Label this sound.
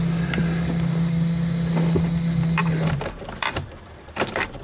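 car engine cranking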